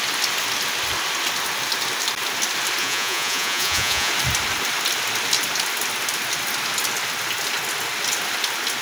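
Steady rain falling on ground and foliage: an even hiss sprinkled with many small drop ticks. It cuts off abruptly near the end, and louder rain noise follows.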